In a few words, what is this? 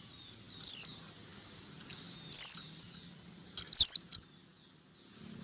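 white-eye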